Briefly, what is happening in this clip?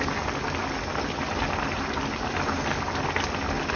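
Pork kimchi stew boiling in a wide frying pan: a steady bubbling with many small pops.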